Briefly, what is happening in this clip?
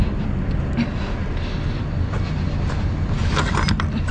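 Steady low drone of an idling truck engine.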